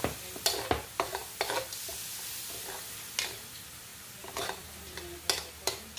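Metal ladle scraping and knocking irregularly against an aluminium wok as chicken, onion and garlic are stirred, with the food sizzling in the pan underneath.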